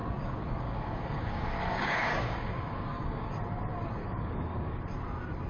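Car driving, recorded by a dashcam: steady engine and tyre rumble, with a short hissing burst about two seconds in and a sharp knock near the end.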